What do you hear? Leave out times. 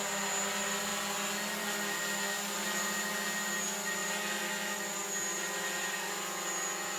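DJI Mavic Pro quadcopter hovering, its four propellers making a steady hum of several pitches at once.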